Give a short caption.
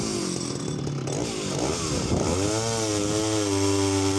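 Danarm 71SS vintage two-stroke chainsaw starting up and revving.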